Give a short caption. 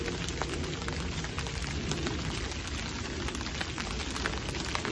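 Steady rain pattering on a tarp, with scattered drips, while breath is blown through a fire-blowing pipe into a small wood-burning stove.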